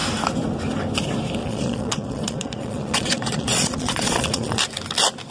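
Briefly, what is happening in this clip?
Foil wrappers of 1990 Upper Deck baseball card packs crinkling and tearing as they are ripped open by hand, with irregular crackles and clicks throughout.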